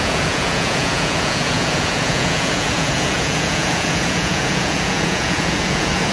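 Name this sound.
waterfall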